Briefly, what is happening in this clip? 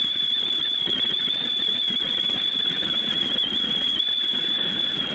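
Keikyu New 1000 series train running at speed, heard from the front of the train.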